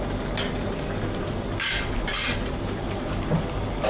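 A stirring utensil scraping and clinking against a metal wok as a curry is stirred: about five short strokes, the loudest about two seconds in, with another close after it.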